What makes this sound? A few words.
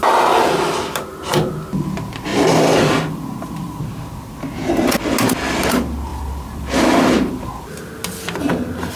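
magnetic balls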